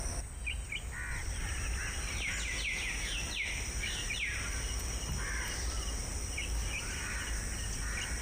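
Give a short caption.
Outdoor evening ambience of birds chirping and calling, over a steady high drone of insects.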